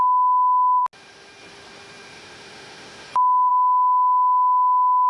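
A steady single-pitched beep tone that cuts off about a second in and comes back on about three and a half seconds in. Between the two tones the steady hum of the jet patrol aircraft's cabin is heard. The tone is the warning sound of fire-control radar being picked up by the aircraft.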